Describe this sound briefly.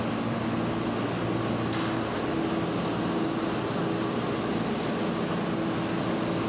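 Steady loud din of factory machinery: an even roar with several constant low hums.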